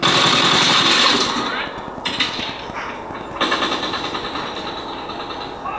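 Three runs of rapid popping like automatic gunfire, about ten pops a second. The first and loudest starts just after the beginning and fades over about two seconds; weaker runs follow about two seconds in and again about three and a half seconds in.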